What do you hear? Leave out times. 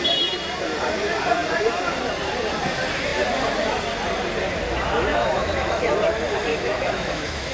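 Speech only: people talking continuously, with no other distinct sound standing out.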